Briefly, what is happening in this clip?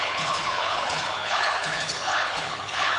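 Basketball being dribbled on a hardwood court, faint against a steady murmur of crowd voices in a gymnasium.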